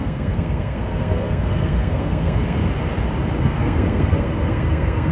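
Diesel locomotives at the head of a Norfolk Southern manifest freight train approaching, their low engine rumble growing slowly louder.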